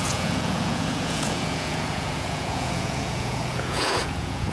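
A steady low machine hum, like an engine running, with one short, loud burst of noise about four seconds in.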